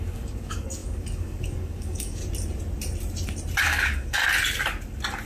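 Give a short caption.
Pet paws and claws scuffling and clicking on a wooden floor as a dog and a kitten play.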